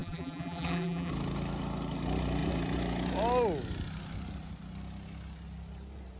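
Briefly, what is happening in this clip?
Go-kart's small gas engine running close by, revving up and down as the kart pulls away.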